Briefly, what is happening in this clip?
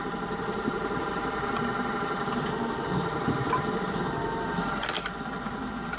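Homemade screw-cone log splitter running, its 3 kW electric motor and V-belt drive giving a steady hum, while logs pushed onto the spinning threaded cone split with loud cracks, about four in all.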